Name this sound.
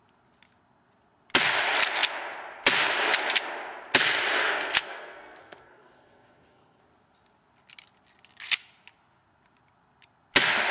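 shotgun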